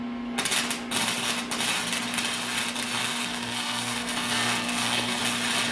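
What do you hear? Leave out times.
Electric arc welding on a steel tube frame.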